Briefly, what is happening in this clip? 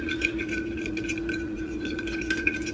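Metal fork stirring a thick sauce in a ceramic bowl: light, irregular clinks and scrapes of the tines against the bowl.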